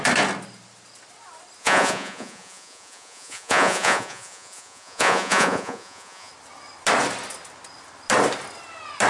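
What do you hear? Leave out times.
Sledgehammer blows on the sheet-metal cabinet of a GE washing machine.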